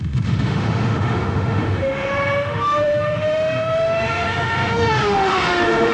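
Junkers Ju 87 Stuka aircraft sound: a low engine rumble, with a pitched whine entering about one and a half seconds in, rising slowly, then falling away from about four and a half seconds in.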